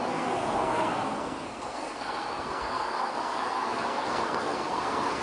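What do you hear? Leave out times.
Highway traffic.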